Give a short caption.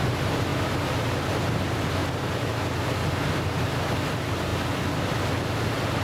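Steady rushing of wind and choppy waves on open water, an even wash of noise that holds at one level.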